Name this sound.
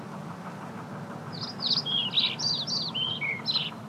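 songbird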